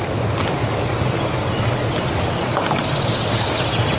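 Water running steadily along a stone channel, with birds chirping. About two-thirds of the way in comes one sharp metallic clink as a metal basin is set down on the concrete edge.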